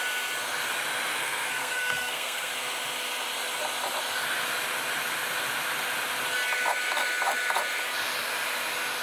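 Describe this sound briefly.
Bosch electric heat gun running steadily, its fan blowing hot air with an even rushing hiss and a faint steady hum.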